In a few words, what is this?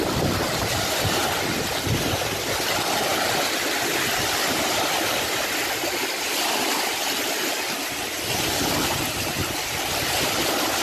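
waves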